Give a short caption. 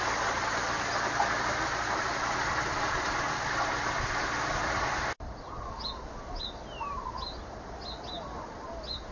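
Small rock waterfall splashing steadily into a swimming pool.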